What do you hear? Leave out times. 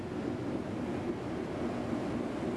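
Konstal 105N tram running along the track, heard from inside the passenger cabin: a steady rumble of wheels and running gear.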